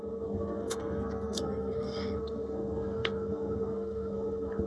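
A steady low hum holding two pitches, with a few faint sharp clicks over it.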